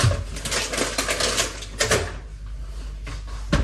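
Paper packet crinkling and rustling as it is handled, with rapid light clicks and a few soft knocks.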